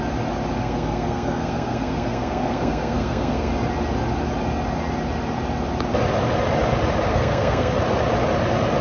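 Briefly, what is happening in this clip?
Steady mechanical hum of an outdoor air-conditioning condenser unit running.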